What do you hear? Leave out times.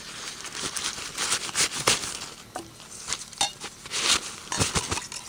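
Fabric stuff sack rustling and crinkling in irregular bursts as it is handled and a bottle is packed into it.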